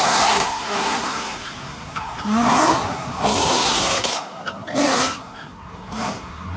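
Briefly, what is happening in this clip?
A car doing donuts.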